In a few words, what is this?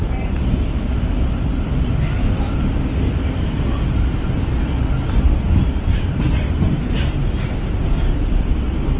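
freight train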